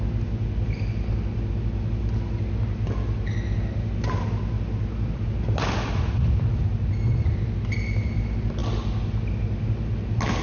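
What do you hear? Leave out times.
Badminton rally: rackets strike the shuttlecock in sharp cracks.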